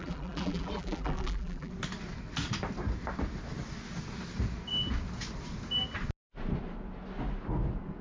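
Steady low rumble inside a passenger train carriage, with scattered knocks and clatter of people and a rolling suitcase moving along the aisle. Two short high beeps a little over a second apart sound past the middle, and the sound drops out for an instant soon after.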